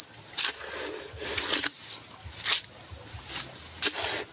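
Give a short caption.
Crickets trilling in repeated pulsed bursts over a steady high insect hum, with irregular knocks and scrapes of a metal digging bar working the soil and loosening the side of a hole.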